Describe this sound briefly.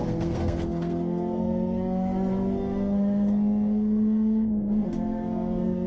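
Opel Astra F GSi rally car's four-cylinder engine under hard driving, heard from inside the cabin.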